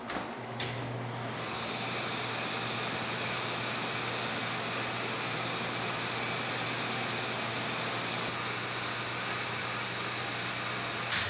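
Two clicks, then the fan of a Blodgett commercial convection oven running with a steady hum. The hum cuts off suddenly near the end with a sharp click.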